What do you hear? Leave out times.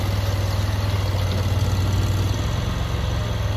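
Engine of a stand-on mini compact track loader running steadily, its level swelling and easing a few times as the machine is worked.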